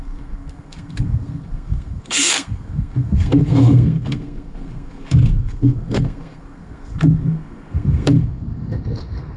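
Power drill boring a hole for a ground cable, running unevenly, with irregular knocks and clicks of the work between spurts and a short hiss about two seconds in.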